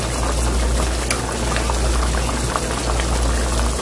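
Thick tomato-and-pepper stew bubbling at a simmer in a large pot, with many small irregular pops and plops over a steady low hum.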